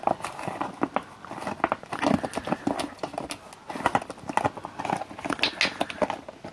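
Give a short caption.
Samoyed puppy chewing a plastic water bottle: irregular crunching and crinkling of the thin plastic, with sharp cracks now and then.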